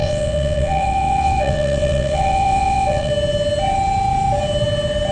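Railway level-crossing warning alarm sounding its two-tone signal: a high note and a low note alternating, each held about three quarters of a second, warning that a train is approaching.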